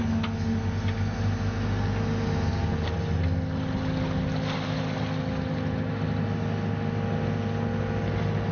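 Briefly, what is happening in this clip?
Excavator's diesel engine and hydraulics running steadily while the bucket digs and lifts muck, heard from the operator's cab. The drone holds steady.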